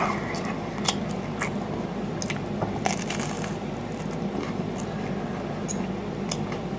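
A person biting into a slice of baked frozen pizza and chewing it, with crisp crust crunching and small wet chewing clicks. One bite about three seconds in is louder.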